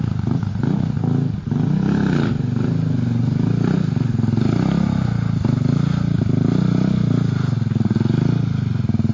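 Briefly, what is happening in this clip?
Small motorcycle engine running and revving as the bike is held up on its back wheel through a series of wheelies, with mechanical clatter.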